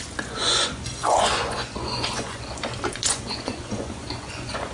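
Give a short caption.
A person eating mutton paya (goat trotters) close to the microphone.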